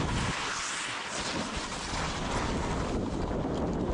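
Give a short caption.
Wind buffeting the microphone of a skier's point-of-view camera, mixed with skis hissing and scraping over packed snow during a downhill run.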